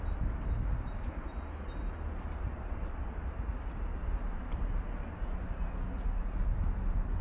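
Outdoor urban ambience: a steady low rumble and hiss, with small birds chirping above it in a few short high notes early on and a brief trill about three and a half seconds in.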